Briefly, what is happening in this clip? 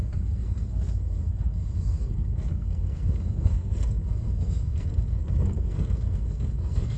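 Cabin noise from a vehicle driving over a dirt and gravel track: a steady low rumble of engine and tyres, with light clicks and rattles scattered through it.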